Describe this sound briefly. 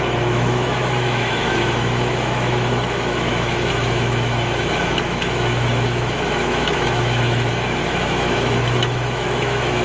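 Scag Cheetah 52-inch zero-turn mower's engine running steadily at a constant speed while the machine is driven, heard close from the operator's seat.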